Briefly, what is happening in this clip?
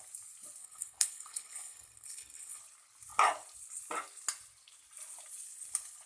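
A spatula stirring and turning chopped cabbage and peas in a nonstick frying pan: irregular scrapes and rustles.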